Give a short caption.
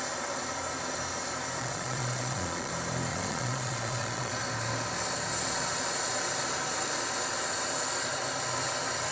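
Butane canister torch burning with a steady hiss while its flame heats a copper-to-brass valve joint for soldering.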